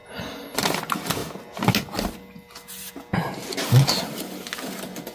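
A few light clicks and taps, with one sharper click about one and a half seconds in, from test leads and small parts being handled on a workbench.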